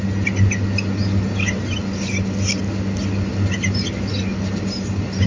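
Bulbul nestlings giving faint, short, high squeaky peeps, scattered irregularly, over a steady low hum.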